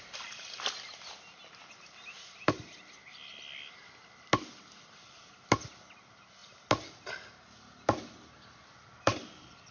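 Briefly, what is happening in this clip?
Sledgehammer blows on the top of a wooden fence post, driving it into the ground.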